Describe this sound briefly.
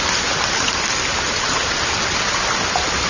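Steady rain falling on glazed earthenware onggi crocks and their lids, a constant hiss with many separate drops ticking sharply on the pottery.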